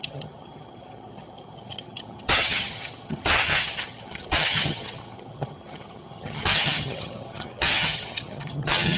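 Six suppressed pistol shots through an AAC Cyclone silencer, fired in an uneven string about one to two seconds apart. Each is a sharp crack with a short fading tail.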